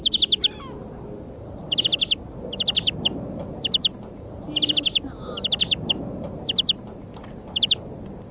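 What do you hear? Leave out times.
European greenfinch singing.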